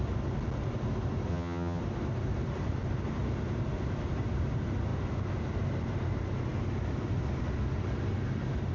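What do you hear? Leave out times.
Steady road noise inside a car's cabin while cruising at motorway speed: tyre roar and engine hum, heaviest in the low end and unchanging throughout.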